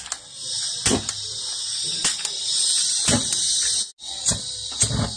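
Hi-Cook portable butane gas torch hissing steadily, with several sharp knocks and clicks of handling. The hiss drops out briefly a little after 4 seconds, then resumes.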